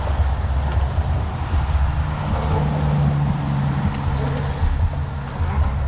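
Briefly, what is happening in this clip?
Wind buffeting the microphone during a road bike ride, a loud steady low rumble.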